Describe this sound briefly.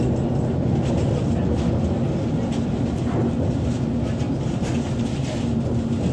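London Underground S7 Stock train running on the Hammersmith & City line, heard from inside the carriage: a steady rumble of wheels, track and traction with occasional clicks. The noise fades gradually as the train slows on the approach to a station.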